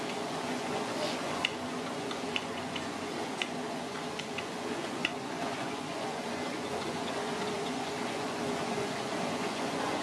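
A spoon stirring a thick, creamy sauce in a ceramic bowl, clicking against the bowl several times in the first half, over a steady background hum.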